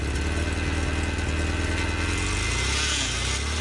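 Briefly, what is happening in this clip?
Engine of a powered log splitter running steadily under a cross-shaped splitting wedge.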